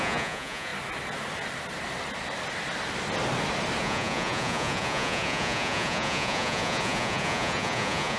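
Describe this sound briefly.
Shinkansen high-speed trains passing at speed: a loud, steady rushing noise of wheels and air.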